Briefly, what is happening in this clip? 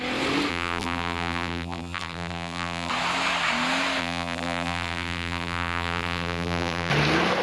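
Volkswagen Golf R32 Mk5's 3.2-litre VR6 engine revving up and down again and again as the car slides in snow, with the hiss of the tyres spinning and throwing snow over it.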